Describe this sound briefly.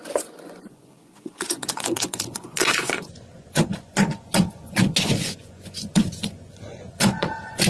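Slime being handled.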